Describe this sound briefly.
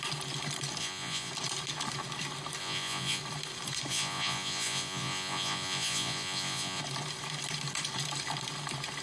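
Crackling fire: a steady hiss with frequent, irregular sharp crackles and pops over a low, steady hum.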